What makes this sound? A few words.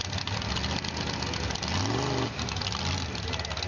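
truck engine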